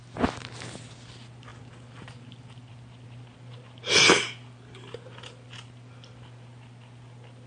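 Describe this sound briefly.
Rabbit chewing and crunching on fruit, in small faint crunches.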